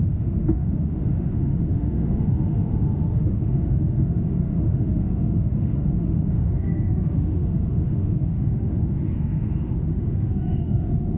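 Cabin noise of a Boeing 777-300ER in its initial climb just after takeoff: the steady deep rumble of its GE90-115B engines at takeoff power, heard from a window seat over the wing.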